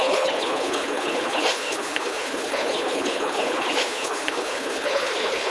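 Rural outdoor ambience: a steady background hiss with short bird chirps now and then, the clearest about two and four seconds in.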